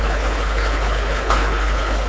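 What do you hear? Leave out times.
Mushrooms frying in a pot: a steady sizzle with scattered light ticks and crackles.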